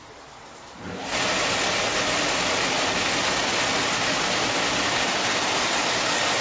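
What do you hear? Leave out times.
Wesumat Softwash car-wash gantry: a couple of short knocks.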